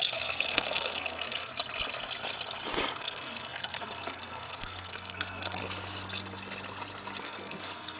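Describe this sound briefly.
Fresh crab apple juice running from the bottom spout of a homemade cider press into a bucket.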